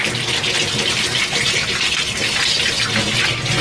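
Tap water running from a wall-mounted faucet and splashing over a cat's wet fur into the sink as the soap is rinsed out, a steady rush with a few sharper splashes.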